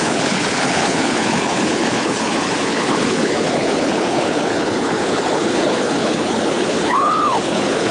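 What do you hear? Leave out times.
Ocean surf breaking and foamy swash washing up over the beach sand: a steady rushing of water that swells and eases with the waves.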